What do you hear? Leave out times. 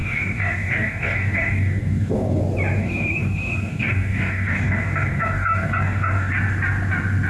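A flock of eastern wild turkeys calling in overlapping bursts of quick, short notes: clucking and purring, with brief pauses between bursts.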